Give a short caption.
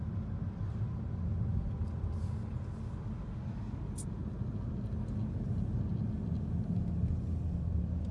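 Steady low rumble of a car's engine and tyres heard from inside the cabin while driving a winding mountain road, swelling and easing a little, with a few faint ticks.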